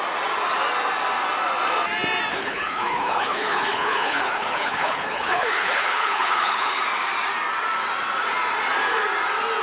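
Football crowd cheering and shouting, many voices yelling at once; the sound changes abruptly about two seconds in.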